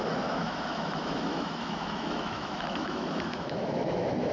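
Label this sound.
waterfall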